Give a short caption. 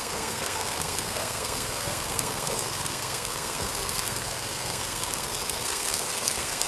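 Water sprinkling from a watering can's rose onto wet garden soil.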